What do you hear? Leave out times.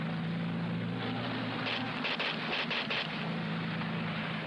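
Military jeep engine running with a steady low drone as the jeep drives.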